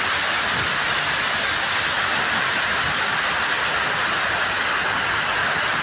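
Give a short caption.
Artificial waterfall with several cascades pouring over stone walls into a pool: a steady rush of falling water.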